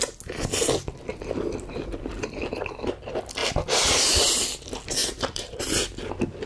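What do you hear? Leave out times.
Close-miked eating: crunchy bites and chewing of sauce-coated fried chicken and spicy stir-fried ramen noodles, a dense run of crisp crackles and wet mouth sounds.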